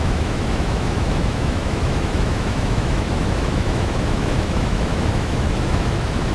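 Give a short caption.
A waterfall's steady rushing noise, even and unchanging throughout.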